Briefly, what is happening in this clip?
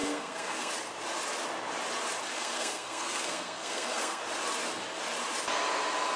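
Flatbed UV LED printer at work: the print-head carriage sweeps back and forth with a rhythmic swishing rub.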